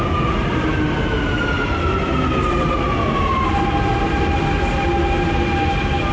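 A Dubai Metro train braking into the station behind glass platform screen doors. Over a steady rumble, a whine falls in pitch and levels off to a steady tone about three and a half seconds in.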